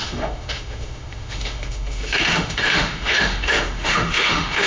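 Chrome discharge fitting being screwed by hand onto a fire pump's threaded brass discharge outlet, with metal threads scraping. Light handling noise at first, then from about halfway a run of rasping turns, about two or three a second.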